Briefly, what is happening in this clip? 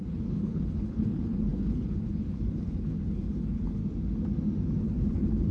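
Boeing 737-800 jet airliner heard from inside the cabin: a steady low rumble of engine and air noise.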